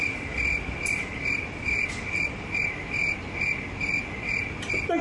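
Cricket chirping, a regular chirp a little more than twice a second, starting and stopping abruptly: the stock "crickets" effect for an awkward silence. A voice comes in near the end.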